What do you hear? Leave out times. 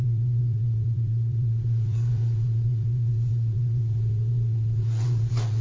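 A steady low electrical hum.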